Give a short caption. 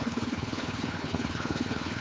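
Coconut shell-paring machine running, its toothed cutter drum grinding against a coconut held to it by hand over the steady hum of the machine's motor.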